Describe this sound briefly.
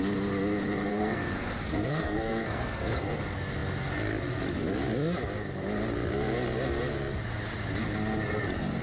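Yamaha YZ250X two-stroke dirt bike engine being ridden hard, its pitch repeatedly climbing and dropping back as the throttle is worked, with wind rumbling on the microphone.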